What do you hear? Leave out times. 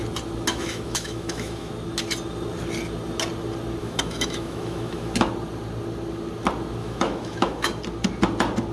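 Two metal spatulas chopping and scraping chocolate pieces into an ice cream base on a stainless-steel cold plate: rapid clicking taps and metal-on-metal scrapes.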